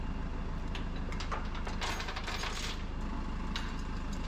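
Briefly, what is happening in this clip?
Steel lifting chain clinking and rattling in several short bursts as it is wrapped and hooked around a semi truck's frame. Under it runs the steady idle of an engine.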